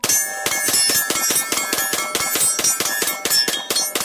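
Sig P320 pistols fired in rapid strings at steel targets, shots coming about six a second, with the struck steel plates ringing on between them. The shooting starts about a quarter second in.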